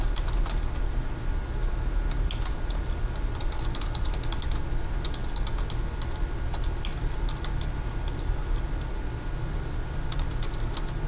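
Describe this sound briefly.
Irregular clusters of light clicks and taps, several at a time with short gaps between clusters, over a steady low room hum.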